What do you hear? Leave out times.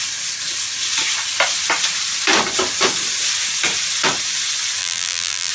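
Fried rice sizzling steadily in a frying pan over a gas burner, with irregular clicks and knocks of the pan and utensil as the rice is stirred.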